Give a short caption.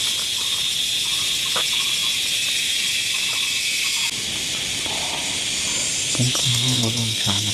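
Dense jungle insect chorus: a loud, steady, high-pitched shrill with a fast pulse. Short low voice-like calls break in a few times.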